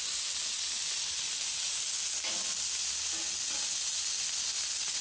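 Balls of ground beef frying on a Camp Chef flat-top griddle heated to about 450 degrees: a steady sizzling hiss.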